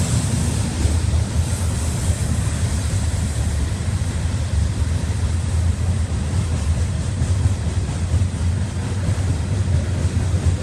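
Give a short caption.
Coal train's cars rolling by in a steady low rumble.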